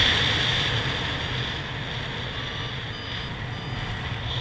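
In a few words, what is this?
wind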